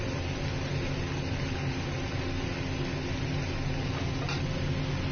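Bitter gourd and potato slices frying slowly in oil in a steel pan over a low flame: a steady, soft sizzle. There is a single brief click about four seconds in.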